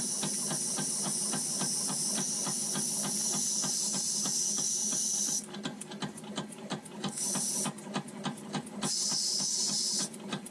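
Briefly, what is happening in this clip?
Wilesco D5 toy steam engine running, its single oscillating cylinder puffing in a fast, even rhythm over a steady hiss of escaping steam.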